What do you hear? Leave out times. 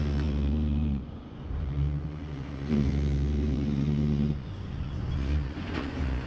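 Heavy diesel logging trucks passing along a busy road, a steady low engine rumble with tyre and traffic noise.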